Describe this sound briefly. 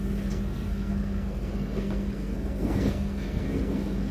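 Passenger train carriage heard from inside while running along the track: a steady low rumble of the wheels and rails with a constant hum.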